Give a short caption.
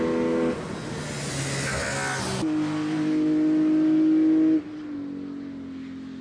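Race-prepared Ford Escort RS 2000 Mk2 hillclimb car's engine at full throttle, revving hard and shifting up through the gears with quick steps in pitch between rising sweeps. The sound cuts abruptly several times from one pass to the next.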